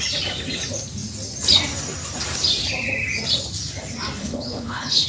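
Small birds chirping: short, high, downward-sliding calls repeated every second or so.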